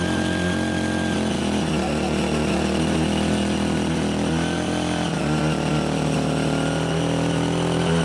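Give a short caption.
Small petrol engine of a CY80 walk-behind power tiller running at working speed while its rotary tines dig through red clay soil.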